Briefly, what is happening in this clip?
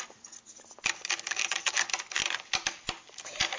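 Lego bricks being handled and pressed onto a plastic baseplate: many irregular, sharp plastic clicks and clatter.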